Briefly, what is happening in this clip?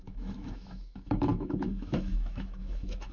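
DeWalt folding utility knife slitting the tape and cardboard of a shipping box, with irregular scraping and rubbing of the cardboard.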